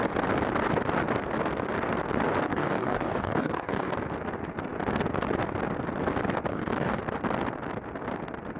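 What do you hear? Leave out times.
Motorcycle being ridden: its engine running under a steady rush of wind noise on the camera microphone.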